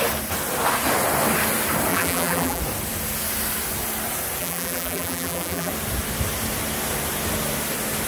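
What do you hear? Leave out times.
High-pressure car wash lance spraying water in a wash bay: a steady hiss of spray over the wash pump's constant hum.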